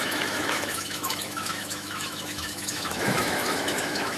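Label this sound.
fish tank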